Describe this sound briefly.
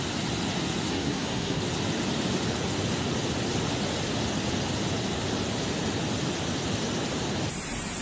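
Steady rushing noise of fast, turbulent floodwater, churning over a weir and later rushing down a narrow lane.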